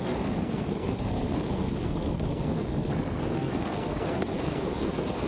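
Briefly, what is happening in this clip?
Steady wind rush buffeting an outside-mounted camera, with tyre and road noise, from an all-electric 1995 BMW M3 race car lapping at speed; there is no combustion engine note.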